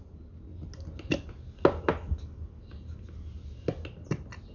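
Cylindrical lithium-ion cells being pushed into a plastic cell holder: a handful of sharp, irregularly spaced clicks and knocks of cell against plastic.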